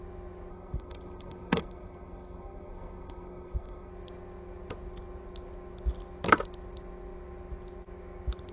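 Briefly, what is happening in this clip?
Utility knife blade cutting slivers from a translucent soap bar: a few sharp clicks and cracks as the blade bites and pieces break away.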